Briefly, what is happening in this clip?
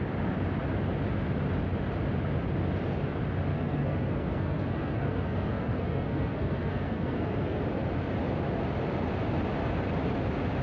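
Bus engine running steadily at highway cruising speed, with tyre and wind noise, heard from inside the cab.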